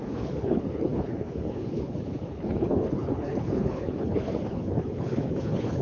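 Steady low rumble of wind buffeting the microphone on a boat's open deck at sea, over the noise of the boat and the water.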